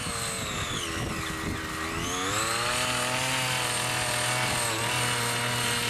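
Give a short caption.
Small petrol engine of a foldable mini power tiller running steadily under load.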